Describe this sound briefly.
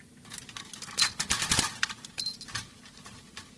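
Black-capped lory bathing in its plastic water dish: three bouts of splashing and clattering, with quiet between them.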